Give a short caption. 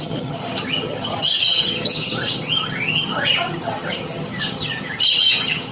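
Small birds chirping in repeated bursts, with several short rising calls, over a low steady hum.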